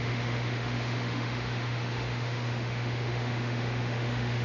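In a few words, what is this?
machine hum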